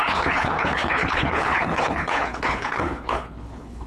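Audience applauding at the end of a poem. The clapping thins to a few last claps and dies away about three seconds in.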